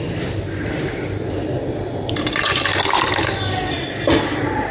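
Thick coconut-milk payasam ladled into a pot: a pour and splash of liquid about two and a half seconds in, lasting about a second, then a single short knock near the end.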